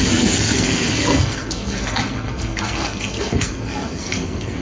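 Water in a foot-bath basin: a steady watery rush for about the first second and a half, then scattered small splashes and drips as feet move in it.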